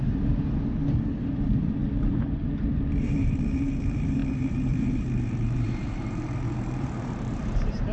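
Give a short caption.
Steady low rumble of wind buffeting a handlebar-mounted camera's microphone, mixed with bicycle tyre noise on asphalt, while riding at speed.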